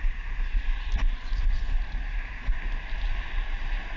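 Wind buffeting the microphone in a gusting low rumble, over a steady hiss, with a light knock about a second in.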